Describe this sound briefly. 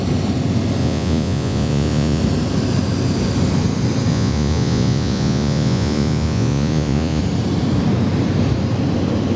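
Steady cabin drone of a small propeller aircraft in cruise: engine and propeller noise with a constant low hum.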